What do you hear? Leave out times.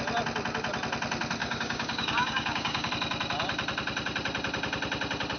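Small river boat's engine running under way, a fast, even knocking beat that holds steady.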